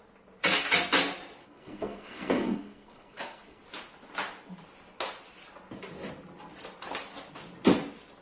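Irregular knocks and clicks of kitchen things being handled, with a louder clatter about half a second in and a sharp knock near the end.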